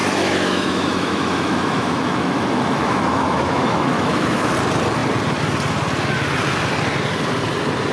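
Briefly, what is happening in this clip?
Steady street traffic noise, with motor vehicles passing.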